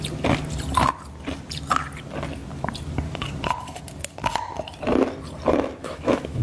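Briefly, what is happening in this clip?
Hard ice frozen with pomegranate seeds being bitten and chewed.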